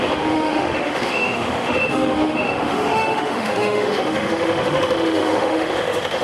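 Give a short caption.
Forklift running and manoeuvring, its engine note shifting in pitch.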